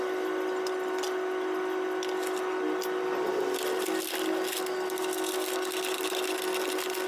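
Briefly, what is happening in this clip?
Wallpaper being unrolled and smoothed by hand.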